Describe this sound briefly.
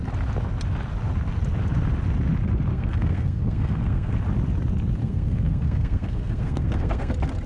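Wind buffeting the helmet-mounted action camera's microphone on a fast mountain bike descent, mixed with the tyres crunching and rattling over a loose, dusty gravel trail. The noise is steady and heavy in the low end.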